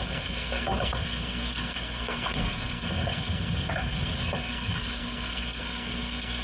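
Grass-fed beef burger patties sizzling in a frying pan in their own rendered fat, with no oil added: a steady frying hiss. A few scattered light knocks and clicks sound over it, the sharpest about two and a half seconds in.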